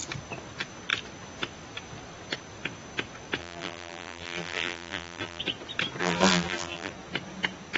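Young chicks pecking at feed, their beaks tapping on the metal feeder tray and paper bedding in faint, irregular clicks, two or three a second. There is a louder flurry of pecking and scuffling about two-thirds of the way through.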